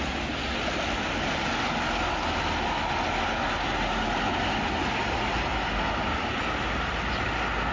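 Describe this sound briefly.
A river in flood, high and muddy, rushing steadily through a stone-walled channel with churning whitewater.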